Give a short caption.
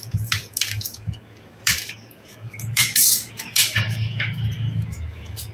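Irregular clicks, taps and light scrapes of a smartphone being handled and pried apart by hand: plastic pry tool, frame and display parts knocking and snapping against each other and the bench.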